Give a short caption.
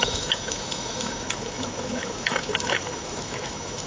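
A scuba diver breathing through a regulator, heard underwater.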